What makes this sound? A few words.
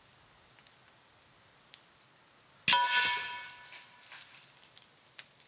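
steel target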